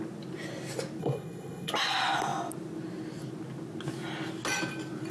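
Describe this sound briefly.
Glassware being handled on a table.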